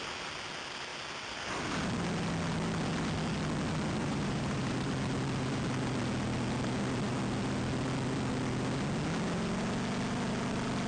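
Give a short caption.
Dragster engine with open exhaust headers running at the line, its revs drifting slowly up and down.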